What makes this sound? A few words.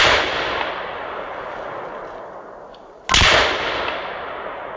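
gunshot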